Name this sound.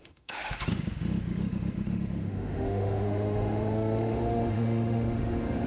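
motorcycle engine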